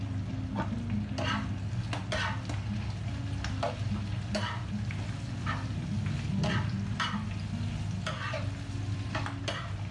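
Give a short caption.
Pork and tomato frying in a pan with a steady sizzle, while a spatula stirs and scrapes against the pan in frequent short strokes.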